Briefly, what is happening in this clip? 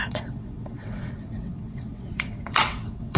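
Fingers rubbing and handling a powder highlighter compact, with soft scratchy rubbing throughout.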